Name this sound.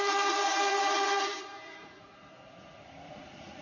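train horn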